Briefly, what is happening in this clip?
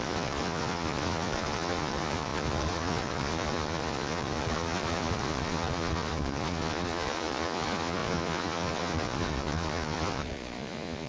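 Rushing river water, a steady loud rush with no rhythm.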